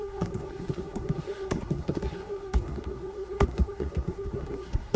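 Computer keyboard keys clicking irregularly as code is typed, over a steady faint hum.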